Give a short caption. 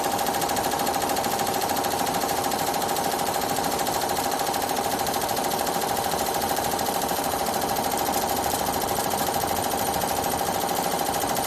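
Multi-needle computerised embroidery machine with a sequin device stitching sequins at speed: a fast, even run of needle strokes over a constant high hum.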